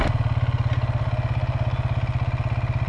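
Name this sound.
motorcycle engine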